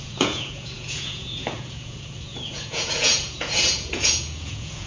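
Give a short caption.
A few light knocks and clinks.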